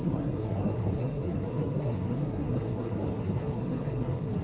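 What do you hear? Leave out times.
Jet airliner cabin noise heard at a window seat: a steady rush of engines and airflow with a low, even hum, as the plane descends on approach.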